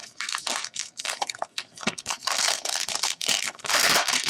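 Plastic foil wrapper of a football card pack crinkling as it is handled and torn open, in a run of short crackly rustles that is loudest about four seconds in.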